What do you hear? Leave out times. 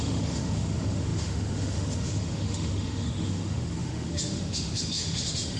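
A steady low rumble runs throughout.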